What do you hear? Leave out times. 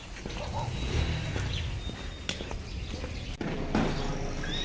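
Outdoor background noise with a few light clicks.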